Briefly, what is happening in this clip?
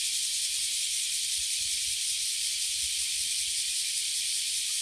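Large brown cicada (aburazemi) singing.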